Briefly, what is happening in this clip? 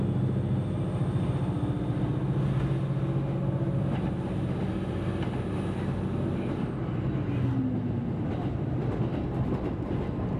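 KiHa 127 series diesel railcar running.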